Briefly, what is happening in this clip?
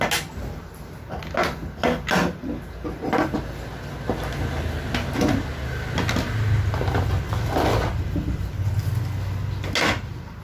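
Plastic wall chargers and USB cables being handled and set down on a wooden tabletop.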